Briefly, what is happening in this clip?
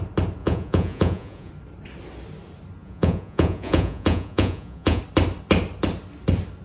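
Hammer tapping a nail-in OOK picture hook into a wall.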